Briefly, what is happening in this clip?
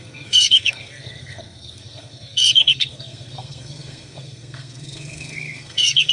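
Javan grey-throated white-eye (opior Jawa) in breeding condition singing.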